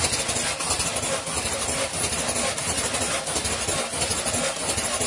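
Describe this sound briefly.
Potato chip pillow packaging machine running steadily, a dense mechanical clatter and hiss with many quick clicks as it forms, fills and seals the bags.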